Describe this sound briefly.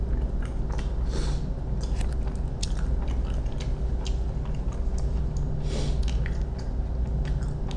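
Close-up chewing of a burrito: wet mouth clicks and smacks that come steadily.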